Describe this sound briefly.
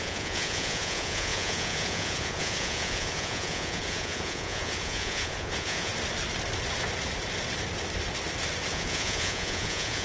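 Steady hiss of rain and wet tyres on the road, heard from inside a Toyota MR2 (AW11) cabin while driving, with a low engine drone underneath.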